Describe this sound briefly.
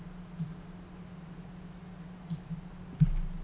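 Computer mouse clicking at irregular intervals, a dozen or so sharp clicks, some in quick pairs, over a faint steady low hum.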